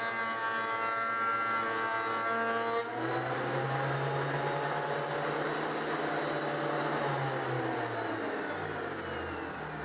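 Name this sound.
thickness planer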